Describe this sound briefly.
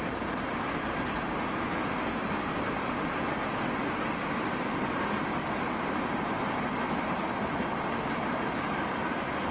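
Freight train of tank cars rolling past.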